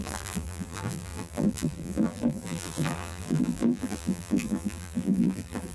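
Stone fruit being hand-picked and dropped into a picker's plastic picking bucket: an irregular run of short dull thuds, several half a second in clusters, with leaves rustling.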